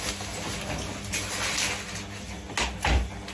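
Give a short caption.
Babyzen YOYO2 pushchair being handled during assembly: a few sharp plastic-and-metal clicks and knocks.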